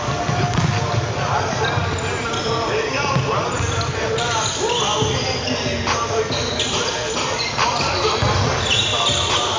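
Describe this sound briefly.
Basketball game on a hardwood gym floor: the ball bouncing as it is dribbled, short high sneaker squeaks now and then, and indistinct players' shouts, all echoing in the hall.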